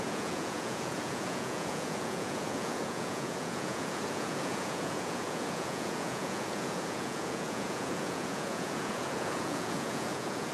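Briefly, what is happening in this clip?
Whitewater rapid on the Colorado River: big waves of muddy water churning and crashing, a loud, steady rush that does not let up.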